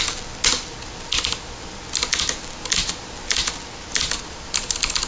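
Computer keyboard typing: short clusters of keystrokes coming irregularly every half second to a second, with brief pauses between.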